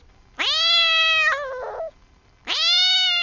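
Domestic cat meowing: three long, drawn-out meows in a row, each sliding down in pitch as it ends.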